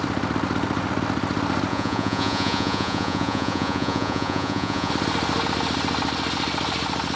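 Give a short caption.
Homemade engine-driven table circular saw ripping medang hardwood into beams: the engine runs steadily under load while the blade's cutting hiss swells and eases as the timber is pushed through.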